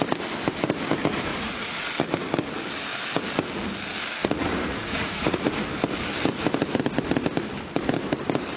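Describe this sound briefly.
Aerial fireworks display.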